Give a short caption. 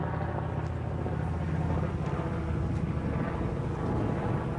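Steady low hum of a car's engine and tyres, heard from inside the moving vehicle.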